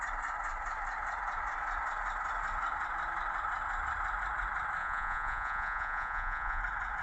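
Model Ruston 48DS diesel shunter running with DCC sound: a recorded small diesel engine chugging with a steady rapid beat, played through the model's small cab speaker, mixed with the steady running noise of the model's motor and wheels on the track.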